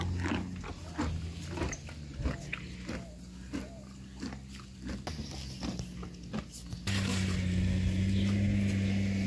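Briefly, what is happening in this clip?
Mangalarga Marchador mare chewing green fodder: a run of short, irregular crunches and bites.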